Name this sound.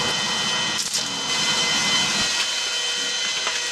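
motor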